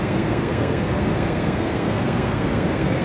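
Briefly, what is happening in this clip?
Pacific Ocean surf breaking and washing up the beach on an incoming tide: a continuous, steady rushing noise with no single wave standing out.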